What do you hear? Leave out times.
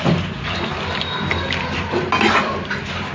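Wooden spatula mixing raw chicken with yogurt and spices in a nonstick pan: soft wet stirring with a few knocks and scrapes of the spatula against the pan.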